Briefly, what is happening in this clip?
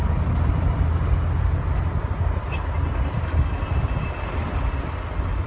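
Diesel engines running: a shunting locomotive pulling away, with quarry trucks moving.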